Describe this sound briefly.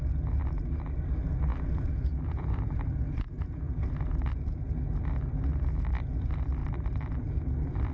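Steady low wind and road rumble on a handlebar-mounted camera's microphone while a bicycle rides along a paved street, with scattered clicks and rattles from the bike and mount.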